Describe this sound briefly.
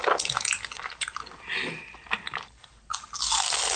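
Close-miked eating sounds: chewing rosé tteokbokki rice cakes and crunching into fried cheese balls.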